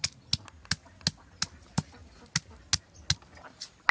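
Stone pestle pounding garlic cloves and ginger on a flat stone grinding slab: a steady run of sharp knocks, about two to three a second, as the cloves are crushed.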